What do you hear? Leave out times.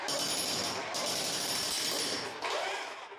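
Electric jackhammer with a chisel bit, hammering rapidly into a concrete floor.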